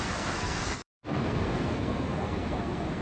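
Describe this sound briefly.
Steady roar of a waterfall cascading over rocks into a pool.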